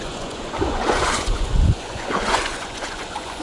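Shallow sea water sloshing and splashing at the shoreline, swelling louder twice, with wind rumbling on the microphone.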